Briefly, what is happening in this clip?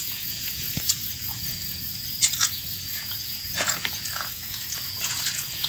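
People eating: crunchy bites and chewing, with scattered short crackly clicks.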